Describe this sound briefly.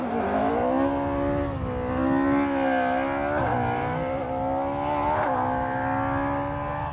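Two rally cars at full throttle.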